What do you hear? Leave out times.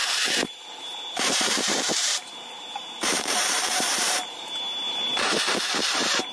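Wire-feed arc welder laying short welds on steel.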